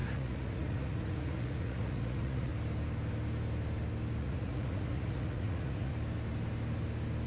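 Steady cruise drone of a Piper Turbo Arrow's turbocharged six-cylinder Continental engine and propeller, heard inside the cabin. It is an even, unchanging hum with a few steady low tones.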